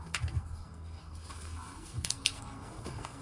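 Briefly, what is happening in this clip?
Plastic zip ties being cut and pulled inside a cardboard box: scattered small clicks and cardboard rustling.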